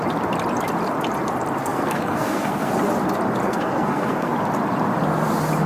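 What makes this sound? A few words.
cat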